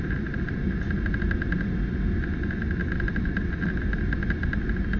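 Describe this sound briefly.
Boeing 767-300ER heard from inside the cabin on final approach: the steady roar of the jet engines and rushing air.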